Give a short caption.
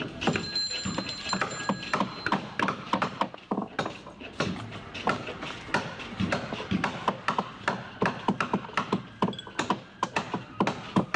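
Hammering on wood in wooden-boat building.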